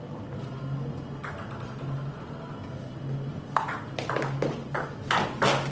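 Table tennis rally: the ball clicking off bats and table. The hits come quick and irregular from a little under four seconds in, about ten of them in two and a half seconds, over a steady low hum.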